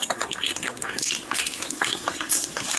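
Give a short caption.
A person chewing pizza close to the microphone: a dense, irregular run of small crunches and mouth clicks.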